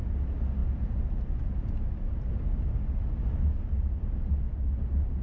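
Low, steady drone inside a Scania S500 truck cab cruising at highway speed on a snowy road: engine and road noise.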